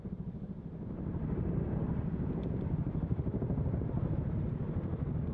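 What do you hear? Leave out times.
A helicopter flying past overhead.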